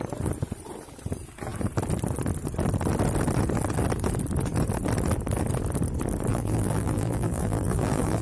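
Mountain bike riding fast over a bumpy dirt trail: wind rushing over the microphone and the bike and camera mount rattling over the ruts. It gets louder about a second in and eases off near the end.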